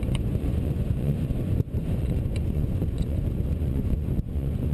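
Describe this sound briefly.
Airflow buffeting the microphone of a camera mounted on a hang glider in flight: a steady, deep wind rush, with a few faint clicks.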